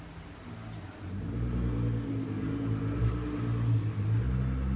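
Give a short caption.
Audi R8 with an Akrapovič exhaust revved at standstill in a series of quick blips, the engine note rising and falling.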